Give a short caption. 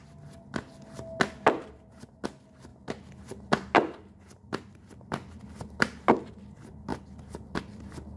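A deck of tarot cards being shuffled by hand.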